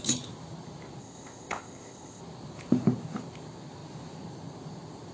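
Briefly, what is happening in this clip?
A few light clicks and knocks of a metal wheel cutter being handled and set down on a wooden board.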